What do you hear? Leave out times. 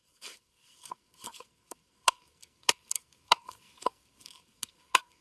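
Large knife scaling a fish on a wooden chopping board: sharp knocks of the blade on the board, with a short ring, often in quick runs of two to four, and softer scraping of scales between them.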